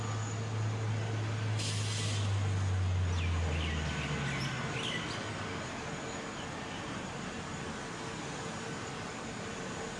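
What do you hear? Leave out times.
Jet airliner engines on approach to land: a steady whine over a low drone.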